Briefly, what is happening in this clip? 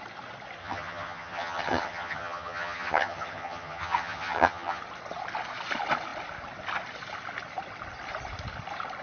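Small shallow stream trickling steadily.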